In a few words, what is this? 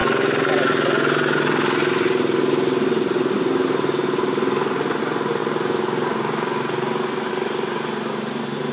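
engine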